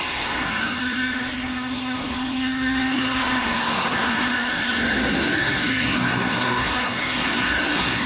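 RC model helicopter's .90-size glow engine and rotor running at high speed during aerobatics, its pitch shifting a little. It grows louder from about two seconds in.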